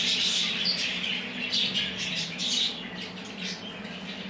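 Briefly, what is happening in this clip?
A roomful of budgerigars chattering, chirping and squawking without pause, over a steady low hum.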